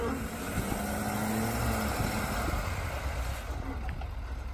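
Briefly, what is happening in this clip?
2017 Ford F-350 dually's 6.7L Power Stroke V8 turbodiesel running under light load while the truck pushes snow with a utility plow.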